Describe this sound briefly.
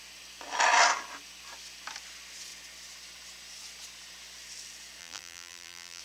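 Yarn rubbing and rustling against fingers and a crochet hook as a magic ring is wound.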